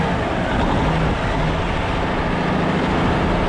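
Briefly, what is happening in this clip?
Caterpillar diesel engine of a Kenworth truck idling steadily, heard up close in the engine bay. It runs evenly, which the owner calls running sweet, just after a seized alternator was freed.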